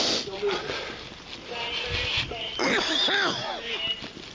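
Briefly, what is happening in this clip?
Indistinct voices of people talking and calling out.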